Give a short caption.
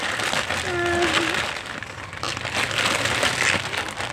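A plastic courier pouch crinkling and rustling in the hands as it is opened, with irregular crackles throughout.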